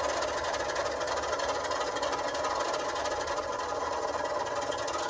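Diesel engine sound running steadily from the DCC sound decoder of an HO-scale NSW 48 class diesel locomotive model.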